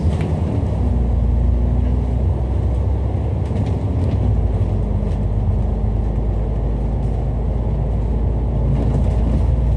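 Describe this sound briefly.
Dennis Enviro500 MMC double-decker bus's diesel engine heard from inside on the upper deck. It pulls away and accelerates.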